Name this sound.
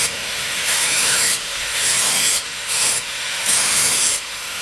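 angle grinder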